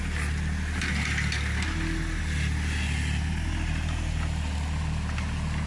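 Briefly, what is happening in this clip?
Hyundai R30Z-9AK mini excavator's diesel engine running steadily, with a few short knocks and scrapes over it.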